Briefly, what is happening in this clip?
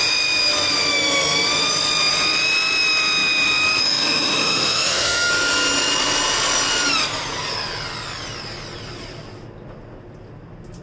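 Electric drill spinning a disc scrubbing brush against a ceramic washbasin, its motor whining steadily.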